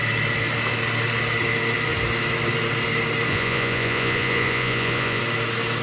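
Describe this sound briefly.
Anet A3 3D printer running with its hotend held at temperature: a steady hum from its cooling fans with a thin high whine over it.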